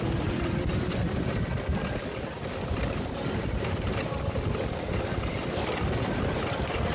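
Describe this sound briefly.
Wind buffeting the microphone as a low, uneven rumble, over the noise of street traffic on a city lane.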